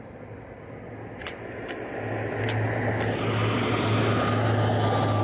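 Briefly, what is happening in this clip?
A motor vehicle approaching.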